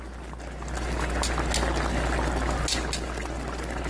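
Thin lemon-caper piccata sauce bubbling at a boil in a skillet around chicken cutlets, reducing. It grows louder about a second in, with a few sharp pops.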